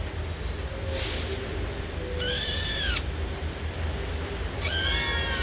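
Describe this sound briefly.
Brown-eared bulbul calling.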